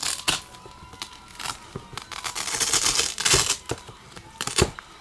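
The hook-and-loop midfoot strap of a Nike Zoom KD 4 sneaker being peeled back while the shoe is handled up close: several scratchy ripping and rustling bursts, the longest near the middle.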